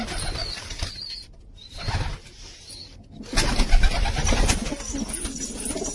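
Domestic pigeons cooing in a loft, low repeated coos. About three seconds in, a loud rustling burst lasting about a second stands out over the cooing.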